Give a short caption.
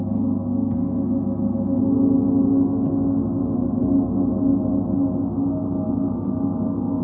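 Large gongs (Sun, Full Moon and Earth gongs) played with a soft mallet, giving a dense, sustained wash of low ringing tones that swells and eases without distinct strikes.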